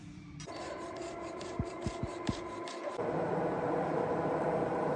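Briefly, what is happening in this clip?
Scraping and rubbing of metal on the steel parts of an excavator swing bearing, in several short cuts: mud-caked grease scraped from the ring gear teeth, and the bearing's steel balls handled. A steady machine hum runs under some of the cuts.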